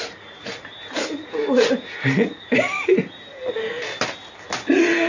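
Stifled, breathy laughter in quick separate bursts, with wheezes and gasps, building into a longer drawn-out laugh near the end: a ticklish reaction to an ear being licked.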